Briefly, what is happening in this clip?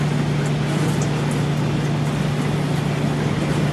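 Steady low hum of running coin-op laundry machines.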